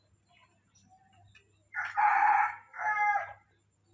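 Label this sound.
rooster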